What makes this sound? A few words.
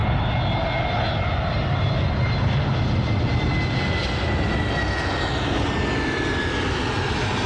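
jet airliner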